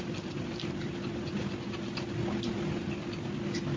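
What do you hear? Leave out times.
Soft, scattered clicks and crackles of deep-fried luchi being torn by hand and wiped through potato curry, over a steady low hum.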